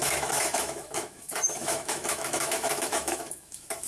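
Wooden spatula stirring and pressing thick ragi kali dough hard in a metal pot, a rapid run of knocks and scrapes against the pot's sides that eases off near the end. This is the strong mixing stage that works the cooked finger-millet flour into a smooth dough.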